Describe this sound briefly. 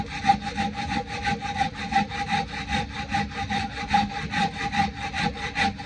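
Samurai hand saw with coarse teeth cutting through a bark-covered log in quick, steady back-and-forth strokes, pausing briefly a few times.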